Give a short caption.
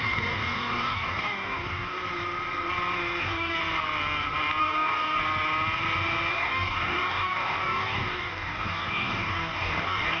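100cc two-stroke go-kart engine heard from onboard at racing revs, its pitch falling as the kart slows for corners and climbing again as it accelerates out, several times over.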